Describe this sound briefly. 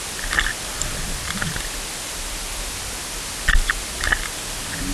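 Underwater sound picked up by a Water Wolf camera on a fishing line: a low muffled water rumble.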